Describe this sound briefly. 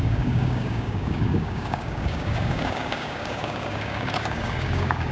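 Toyota Tundra's V8 engine idling steadily as a low, even hum, with wind buffeting the microphone.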